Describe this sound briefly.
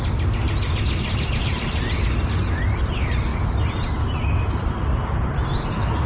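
Small songbirds chirping repeatedly, in quick short notes, over a steady low outdoor rumble.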